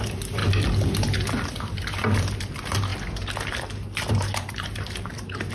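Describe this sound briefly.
Wet slime being poured and squished, making irregular small sticky clicks and smacks over a low steady hum.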